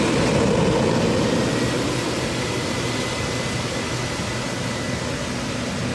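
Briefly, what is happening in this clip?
Emirates Boeing 777's twin jet engines running at low taxi power as the airliner rolls past close by.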